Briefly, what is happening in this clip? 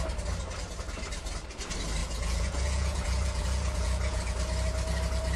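Floatplane's piston engine and propeller running as the plane taxis on the water, in several abruptly cut stretches: steady and loud.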